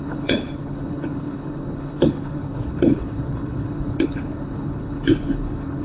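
Metal fork clicking against a plate while pasta is eaten, five short sharp clicks a second or so apart, over a faint steady room hum.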